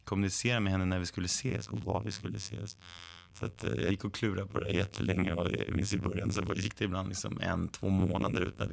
Storgatan, Tranås, Sweden - Topology of Homecoming
Topology of Homecoming
Imagine walking down a street you grew
up on. Describe every detail you see along
the way. Just simply visualise it in your mind.
At first your walks will last only a few minutes.
Then after a week or more you will remember
more details and your walks will become longer.
Five field recordings part of a new work and memory exercise by artist Stine Marie Jacobsen 2019.
Stine Marie Jacobsen visited the Swedish city Tranås in spring 2019 and spoke to adult students from the local Swedish language school about their difficulties in learning to read and write for the first time through a foreign language. Their conversations lead her to invite the students to test an exercise which connects the limited short term memory with long term memory, which can store unlimited amounts of information.
By creating a stronger path between short and long term memory, perhaps more and new knowledge will symbolically and dynamically merge with one’s childhood street and culture.